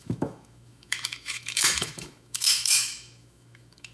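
Metallic clicks and clacks of a Walther PPK/S .22 LR pistol being handled as a magazine holding an empty casing goes in and the slide is worked. There is a small click about a third of a second in, then a run of sharper clacks, loudest between about two and three seconds in.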